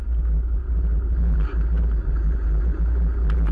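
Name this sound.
wind noise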